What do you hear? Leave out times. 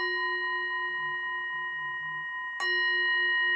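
A brass singing bowl played with a wooden striker.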